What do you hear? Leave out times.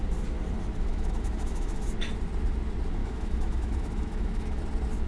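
Soft graphite pencil shading on sketch paper: continuous scratchy strokes over a steady low rumble.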